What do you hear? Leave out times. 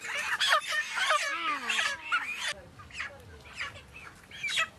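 Many chickens clucking and squawking together, with frequent short sharp clicks among the calls.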